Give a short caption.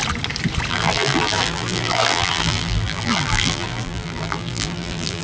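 Lake water splashing and sloshing in several irregular bursts as a person climbs up out of the water onto a wooden boat, water dripping off him.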